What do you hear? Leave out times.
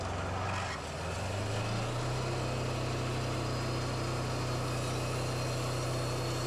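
Kohler 17 hp diesel engine of a Wood-Mizer LT15 sawmill running steadily at low speed.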